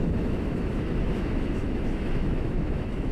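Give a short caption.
Steady wind noise from the airflow of a paraglider in flight buffeting the action camera's microphone: a low rumble that swells and eases in gusts.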